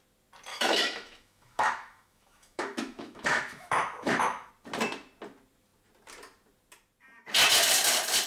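Pieces of chopped dark chocolate clattering into a Thermomix's stainless steel mixing bowl in a series of short knocks and clinks. About three quarters of the way in, the Thermomix blades run loudly for about two seconds, crushing the chocolate finely, and the sound fades out.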